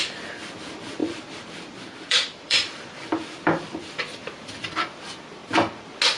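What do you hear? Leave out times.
Hand patting and pressing soft naan dough flat on a floured wooden chapati board: irregular soft slaps and sharp taps, bunched in quick runs.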